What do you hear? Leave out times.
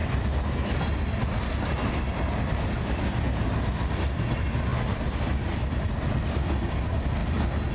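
Ballast hopper cars of a freight train rolling past: a steady deep rumble of steel wheels on rail, with a constant run of clicks and knocks from the wheels and cars.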